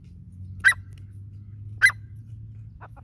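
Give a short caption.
Grey francolin calling.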